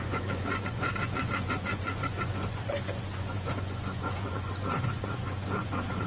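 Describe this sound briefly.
A caulking gun being squeezed to run a bead of sealant around a spotlight housing.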